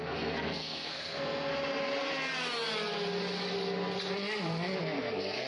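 Race car engines running in the pit lane, their pitch rising and falling as they rev.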